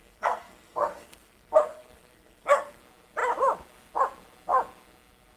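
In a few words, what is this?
dog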